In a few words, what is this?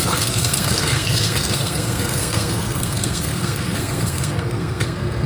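frying oil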